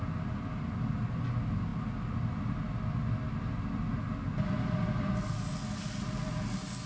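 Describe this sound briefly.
A steady low kitchen hum with food cooking on a flat-top griddle.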